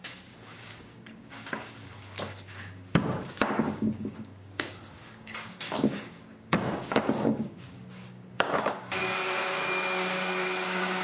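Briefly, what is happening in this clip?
A hammer striking a nail held on a small wooden block: a series of irregular sharp blows.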